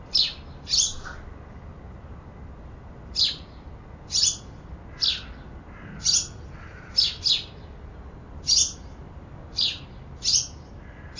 Falmouth, Cornwall, UK - Birds in my garden
Gulls young and old in my back garden, slightly processed
Zoom H6n XY mic
12 January 2014, ~15:00